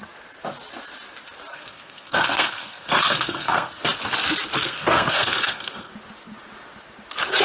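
Footsteps crunching and scraping over loose rubble and broken debris, with clattering knocks. There are two spells: a long one from about two seconds in, and a shorter one near the end.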